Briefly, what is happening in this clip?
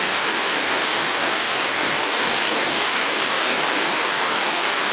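Dam outflow water churning and rushing through the concrete outlet channel: a loud, steady rush of whitewater that holds unchanged throughout.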